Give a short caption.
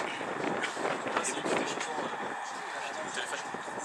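Indistinct chatter of spectators over a steady outdoor background hiss, with a few small clicks.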